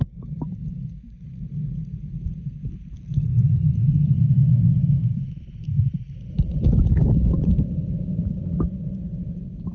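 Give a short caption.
Muffled underwater sound from a submerged camera.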